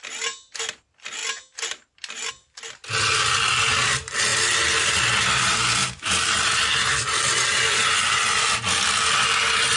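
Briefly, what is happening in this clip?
Small electric motor and tin gearing of a wire-remote tin toy Chevrolet Corvette Stingray, whirring steadily as the car drives.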